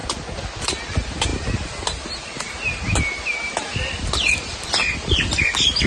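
Footsteps clicking on a paved path at an even walking pace, about two steps a second, with small birds chirping, more busily in the second half. A low rumble of wind on the microphone runs underneath.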